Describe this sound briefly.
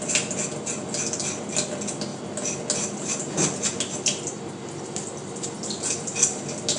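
A fork scraping scales off a fish under a running kitchen tap: many quick, irregular scratchy strokes over the steady splash of water into a stainless-steel sink.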